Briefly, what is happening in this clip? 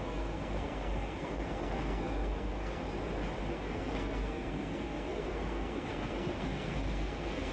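Train 1395ra running at speed, heard from inside the car: a steady rumble and rattle of wheels on the track.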